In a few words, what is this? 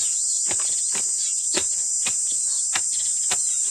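hoe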